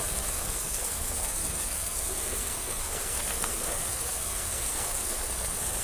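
Choppy seawater washing and lapping against the rocks and concrete base of a sea wall: a steady rushing wash with a low rumble underneath.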